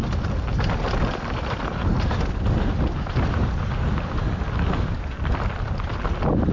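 Wind buffeting the microphone of a camera riding on a mountain bike at speed down a dirt trail. Throughout, there is a loud rumble, with frequent short clicks and rattles from the bike and tyres over rough ground.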